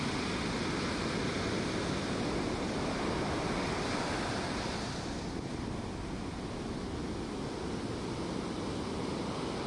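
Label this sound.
ocean surf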